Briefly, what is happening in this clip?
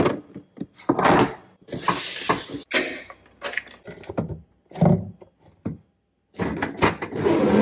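Sandwich-maker plates and a plastic storage box being handled: light knocks and clatters as the plates go into the box, a thud, and a scrape as the box slides.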